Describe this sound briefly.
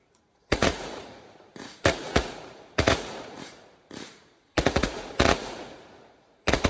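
A 6-inch, 398-shot cake firework firing: separate sharp bangs, each trailing off.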